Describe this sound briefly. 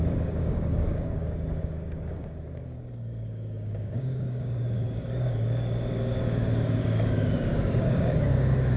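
Honda Gold Wing's flat-six engine running as the motorcycle rides along.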